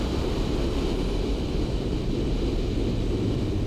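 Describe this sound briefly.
Wind rushing over a helmet-mounted camera at road speed, over the inline-four engine of a Honda CB600F Hornet motorcycle.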